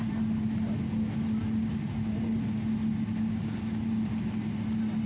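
Airliner cabin noise while taxiing after landing: the aircraft's engines running at idle as a steady, loud hum with a constant low tone underneath.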